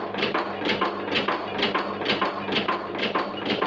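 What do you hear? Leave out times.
Camphor tablet-making press running.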